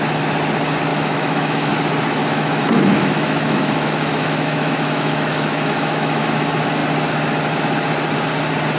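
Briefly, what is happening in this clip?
Vertical four-corner CNC PVC window welding machine working through a cycle: its pneumatic cylinders clack and hiss in bursts as the clamps and welding heads move.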